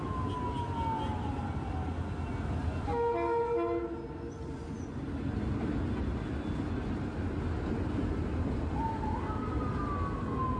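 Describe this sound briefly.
Diesel locomotive pulling a passenger train into the station.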